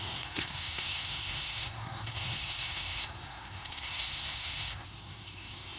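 High-pitched insect buzzing that comes in stretches of about a second and stops between them, over a low steady hum, with one sharp click just under half a second in.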